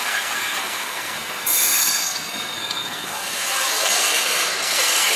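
České dráhy passenger coaches rolling slowly over the station tracks, their wheels squealing on the rails with thin high tones. The squeal fades about three and a half seconds in, leaving a steady rumbling hiss.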